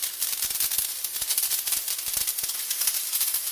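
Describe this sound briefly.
Stick (MMA) arc welding.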